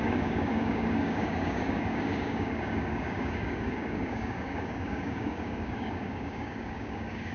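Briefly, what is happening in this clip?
R46 subway train rolling past on the open track, steady wheel and rail noise.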